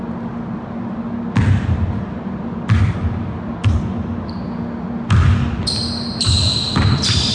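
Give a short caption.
A basketball bouncing on a hardwood gym floor.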